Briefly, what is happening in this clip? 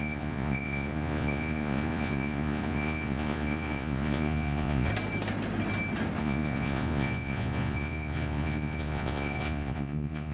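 2004 IHI 35N mini excavator's Isuzu three-cylinder diesel running while the machine moves, with its travel alarm beeping at a steady rate.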